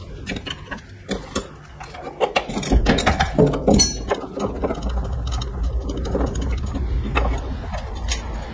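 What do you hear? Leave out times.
Irregular metallic knocks, clicks and scrapes of hand tools on the steel frame of a lowbed trailer as its bolted connections are loosened.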